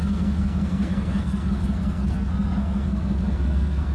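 Vehicle engine idling: a steady low rumble with an even pulse.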